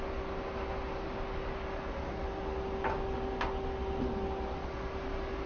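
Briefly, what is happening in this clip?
Steady machine hum with one constant tone from a powered-on CNC lathe, with a few faint clicks.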